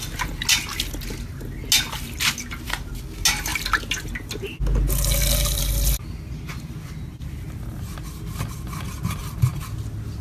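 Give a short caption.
Water splashing and dripping.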